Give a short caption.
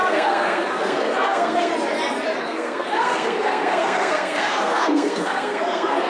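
Congregation chatter in a church sanctuary: many people talking at once, overlapping voices with no single speaker standing out.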